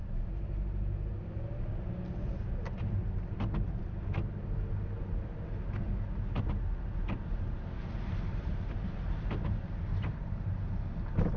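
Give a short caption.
Car driving on wet streets, heard from inside the cabin: a steady low rumble of engine and tyres on the road, with faint pitch shifts as it speeds up and slows, and scattered sharp ticks and knocks throughout.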